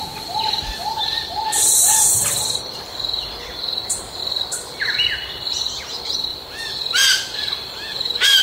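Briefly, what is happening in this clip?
Birds calling and chirping over a steady, evenly pulsing high insect-like chirp.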